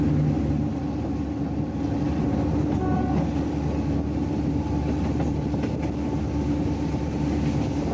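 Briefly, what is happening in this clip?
Alsthom diesel locomotive's engine working hard under power, a loud steady drone heard from the cab window, with the train's wheels running on the rails.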